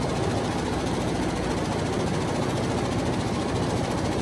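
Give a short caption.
Multi-head computerized embroidery machine stitching thread into velvet, a loud, steady mechanical clatter of its needle heads.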